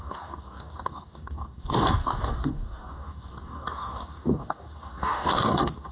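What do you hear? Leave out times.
Knocking and scraping on a fishing kayak as a freshly caught snapper is handled, over a steady low rumble of water and wind.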